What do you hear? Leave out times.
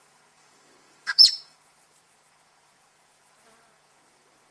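Marmot alarm calls.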